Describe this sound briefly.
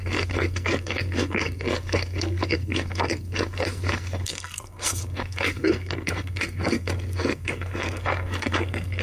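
Close-miked eating sounds: a person chewing and crunching mouthfuls of braised pork with rice, kimchi and a lettuce wrap, in a dense run of wet clicks and crunches.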